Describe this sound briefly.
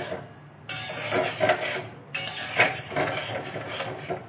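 Metal spatula stirring and scraping vegetables in an aluminium kadai, in repeated bouts of scraping with light clinks against the pan.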